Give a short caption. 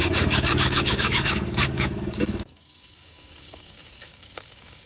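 Pond snails stir-fried in an aluminium pot over a wood fire.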